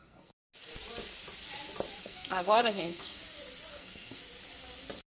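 Chopped onion sizzling in hot oil in a metal pan as it browns, stirred with a wooden spoon. The sizzle starts suddenly about half a second in, with a brief voice near the middle.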